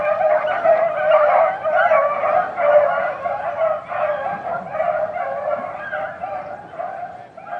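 A pack of beagles in full cry, many hounds baying at once in an overlapping chorus, the sign that they are on a scent and hunting it through cover. The cry grows fainter over the last few seconds.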